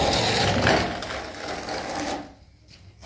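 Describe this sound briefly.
Mud plaster being worked by hand and with a trowel.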